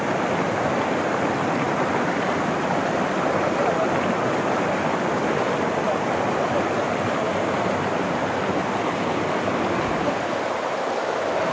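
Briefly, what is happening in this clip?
Mountain stream rushing over boulders and small cascades: a steady, even rush of water close to the microphone.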